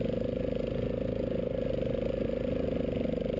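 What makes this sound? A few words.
ATV engine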